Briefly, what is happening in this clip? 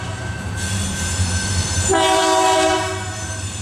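Canadian National diesel freight locomotive sounding its multi-chime air horn in about a dozen blasts of varying length, over the low rumble of its engine.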